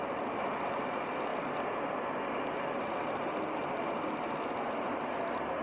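Steady interior running noise of an 81-760/761 'Oka' metro train: the rumble and rush of wheels on rail as it runs through the tunnel and pulls into a station near the end.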